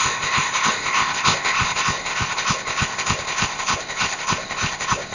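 Power drill whining steadily as it spins a 10 hp Briggs & Stratton L-head engine over for a compression test, with a regular pulse about four times a second from the turning engine. The engine is turning over with no compression at all, the sign of a valve-seat or head-gasket fault.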